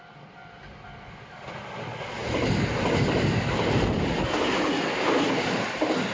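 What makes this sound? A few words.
train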